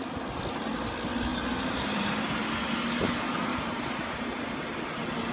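Road traffic on a snow-covered road: a steady wash of engine and tyre noise, with one vehicle's low engine hum holding from about half a second in until near the end. Wind rumbles on the microphone underneath.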